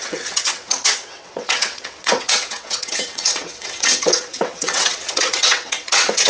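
Irregular clicks, rattles and rustling of a printer's wire harness and plastic cable guides being pulled and unclipped from its metal chassis by hand.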